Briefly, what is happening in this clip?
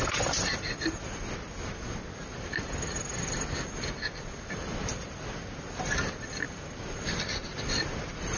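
Night insects, crickets, chirping steadily in high pulsed trills.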